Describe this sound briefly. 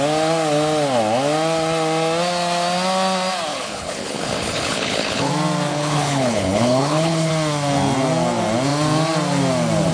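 Gas chainsaws running at high revs as they cut through fallen tree trunks and limbs. The engine pitch dips and recovers again and again as the chain bites into the wood and clears it.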